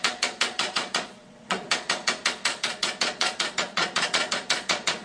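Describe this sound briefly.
Slag being knocked off a fresh 7018 stick-weld bead on steel angle with a chipping hammer and scrubbed with a steel wire brush.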